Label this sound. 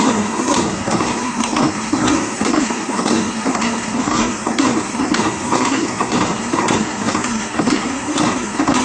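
potter's wheel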